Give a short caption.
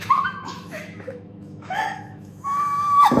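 Young girls' voices: a couple of brief vocal sounds.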